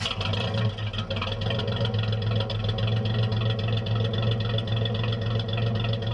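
Praga RN truck's engine idling steadily, heard right at its exhaust outlet as the exhaust puffs out. A short click right at the start.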